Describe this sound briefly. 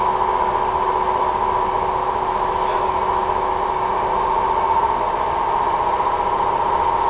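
Kintetsu 1000 series electric train standing at a station: its onboard electrical equipment gives a steady hum of several held tones, heard from inside the car, with slight shifts in pitch now and then.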